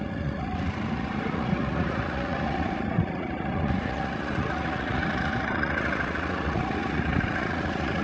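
Diesel-electric locomotive hauling passenger coaches, its engine running in a steady rumble, with wheels clicking over the rails as it approaches.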